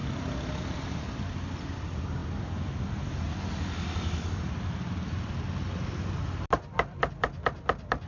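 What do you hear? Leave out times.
Steady low street and traffic rumble.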